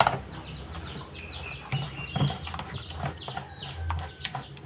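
Metal spoon stirring thick flour batter in a plastic bowl, with repeated light clicks and scrapes against the bowl. Birds call repeatedly in the background.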